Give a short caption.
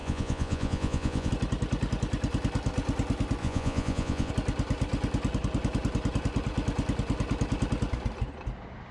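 Yamaha SR400's air-cooled single-cylinder four-stroke engine idling through a MotorRock fishtail upswept muffler, an even, deep, hollow-sounding beat.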